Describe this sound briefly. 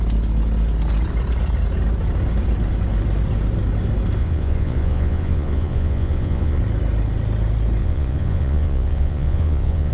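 Cessna 337 Skymaster's front and rear piston engines running steadily, heard from inside the cabin.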